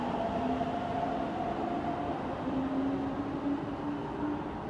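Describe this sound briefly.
Keikyu 600 series train's Mitsubishi GTO-VVVF inverter and traction motors whining as it pulls away, several tones climbing steadily in pitch as it accelerates, echoing in an underground station.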